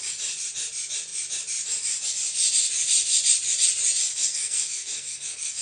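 A Buck knife's steel blade scraping back and forth on a wet waterstone loaded with green carbide slurry, in quick, even strokes of about three to four a second.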